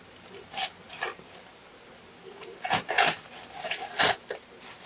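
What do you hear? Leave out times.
Domestic cat tearing newspaper with its teeth and claws: irregular bursts of paper rustling and ripping, with short pauses between.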